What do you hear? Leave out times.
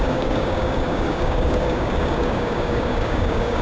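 Wind rushing over the microphone and tyre noise from an electric bike riding along a paved path, with a faint motor whine that slowly drops in pitch.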